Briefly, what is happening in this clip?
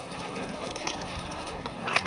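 Dogs playing together, with a few short, sharp yips.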